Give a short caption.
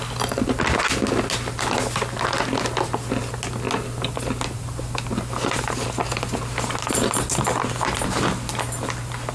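Crunchy chewing of a peanut, pumpkin-seed and blueberry nut cluster close to the microphone, in crackly bursts over the first two-thirds.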